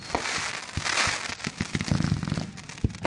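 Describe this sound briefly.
Fireworks firing in rapid succession: repeated launch thumps and bursting shots with crackle.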